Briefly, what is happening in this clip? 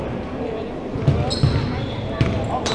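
Basketball game in a gymnasium: a ball bouncing on the hardwood court among indistinct shouts from players and the bench, echoing in the large hall.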